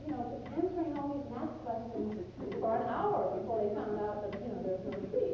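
Speech only: a woman lecturing, her voice continuous.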